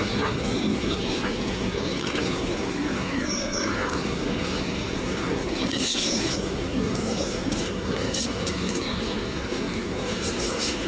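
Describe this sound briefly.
Train moving slowly through a station behind a Class 09 diesel shunter: a steady diesel engine drone with scattered clicks and knocks from the wheels and carriages.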